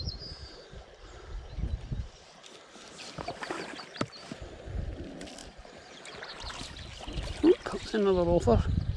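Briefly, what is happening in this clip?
Wind buffeting the microphone in irregular gusts.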